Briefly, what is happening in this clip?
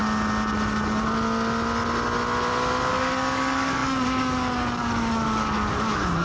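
Suzuki sportbike engine heard from on board at speed on a track, its note falling as it slows for a corner and rising again as it accelerates out.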